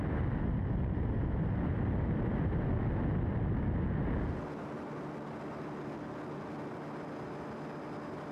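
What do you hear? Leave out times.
Ultralight trike's engine running steadily in flight, a constant hum with wind over the microphone.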